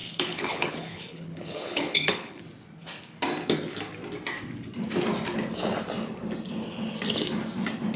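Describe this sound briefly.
Metal forks and spoons clinking and scraping against ceramic soup bowls, in many short irregular clicks, with bursts of noodle-soup slurping.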